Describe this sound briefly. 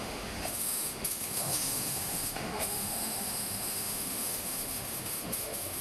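Arc welding on an exhaust pipe joint.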